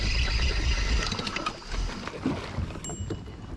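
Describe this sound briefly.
A bass being fought to the kayak and landed.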